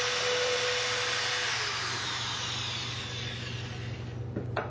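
Corded electric drill running at speed with its bit in wood, then released: the motor winds down with a falling pitch and stops about four seconds in. Two light clicks follow near the end.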